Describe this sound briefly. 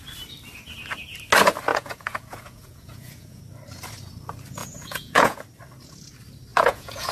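Chickens clucking, with many sharp knocks and clatters.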